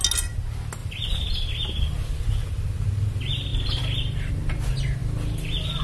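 A songbird repeating the same short, high trilled phrase about every two seconds, three times, over a steady low hum, with a few sharp clicks.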